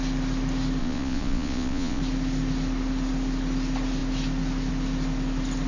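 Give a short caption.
A steady low hum on one pitch, with a few faint clicks.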